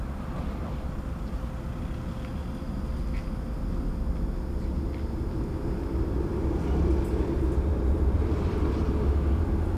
Linz, Österreich - bhf. linz-urfahr
bahnhof linz-urfahr
Linz, Austria, 6 January 2015, 17:15